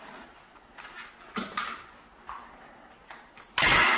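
Staple gun fired once near the end, driving a staple through the stretched canvas into the wooden stretcher strip with a single sharp snap. Before it come a few soft rustles of the canvas being smoothed and pulled.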